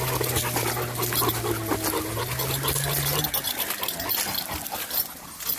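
Rottweiler panting close by, with rustling steps through grass and dry leaves. Under it runs a low steady hum that stops about three and a half seconds in.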